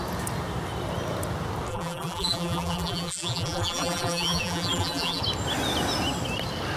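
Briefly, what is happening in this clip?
Outdoor ambience with a steady background hiss and a small songbird singing in quick runs of short, high chirping notes.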